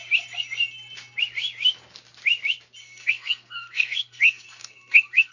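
Chickens peeping: many short, high, rising chirps, often two or three in quick succession.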